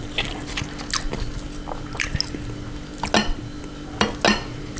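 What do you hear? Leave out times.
Close-miked chewing of a plov casserole with melted cheese, with wet mouth clicks.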